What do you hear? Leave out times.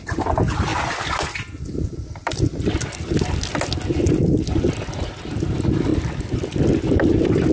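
Water poured from a plastic bottle into a plastic jerrycan to prime a siphon, trickling and splashing, under wind buffeting the microphone. A few sharp clicks stand out.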